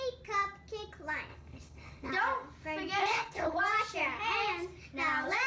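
Children singing in high voices, with held, gliding notes.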